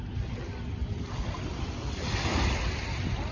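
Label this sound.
wind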